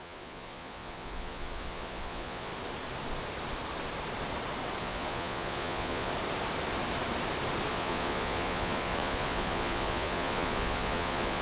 Tel-Hy Nature Preserve, Huntington County, IN, USA - Wabash River, Tel-Hy Nature Preserve, Huntington County, IN 46750, USA
Wabash River, Tel-Hy Nature Preserve, Huntington County, IN. Recorded at an Arts in the Parks Soundscape workshop sponsored by the Indiana Arts Commission and the Indiana Department of Natural Resources.